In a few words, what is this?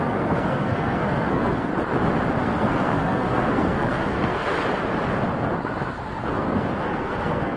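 wind noise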